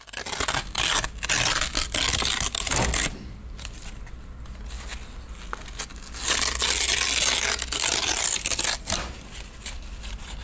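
Paper being torn and crumpled in several rough bouts, with a faint steady low hum underneath.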